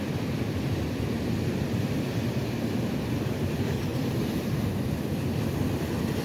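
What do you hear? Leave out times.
Ocean surf washing in and foaming over flat shoreline rocks, a steady rushing wash.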